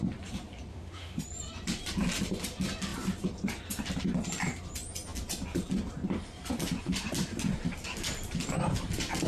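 A Staffy and a tiny Chihuahua puppy play-wrestling: an irregular run of short low grunts and growls, several a second, with scattered sharp clicks and taps.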